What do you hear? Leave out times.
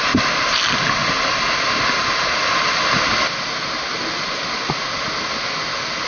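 Steady rush of a wide waterfall pouring over a rock face into a pool.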